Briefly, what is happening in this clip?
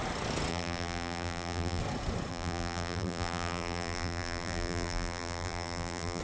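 Road traffic noise.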